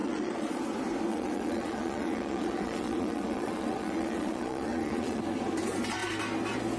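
Steady busy street noise with traffic. A low vehicle engine hum comes in about four and a half seconds in, with a brief burst of hiss a little later.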